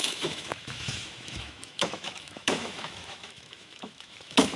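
Rustling and crackling of tokou palm fronds and undergrowth, with about four sharp snaps or knocks, the loudest near the end.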